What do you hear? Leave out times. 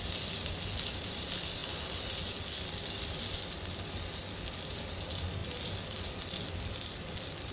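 Metal utensils clinking and tapping on a teppanyaki griddle.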